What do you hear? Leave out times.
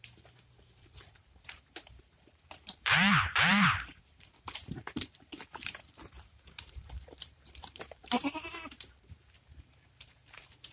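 Goats bleating.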